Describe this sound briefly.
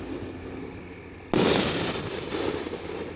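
A Hop Kee 'Fully Loaded' 9-shot 500-gram cake with 3-inch tubes fires one shot at a time.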